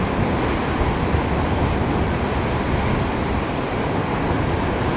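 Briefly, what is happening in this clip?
Ocean surf washing steadily against the sea cliffs, mixed with wind rumbling on the microphone.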